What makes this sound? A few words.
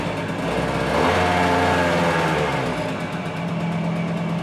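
vehicle engine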